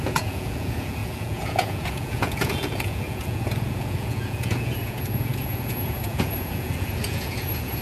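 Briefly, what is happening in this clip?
Busy street ambience: a steady low rumble of road traffic, with scattered sharp clicks and knocks and faint background voices.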